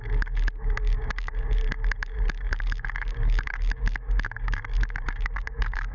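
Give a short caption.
Wind buffeting the microphone of a camera riding on a moving bicycle, over the rumble and crunch of bicycle tyres rolling on a gravel road, with frequent small clicks and rattles from the bumps.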